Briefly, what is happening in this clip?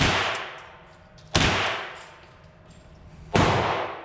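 9mm AR-9 carbine with a blowback Foxtrot Mike FM-9 16-inch upper firing 115-grain FMJ rounds in semi-auto.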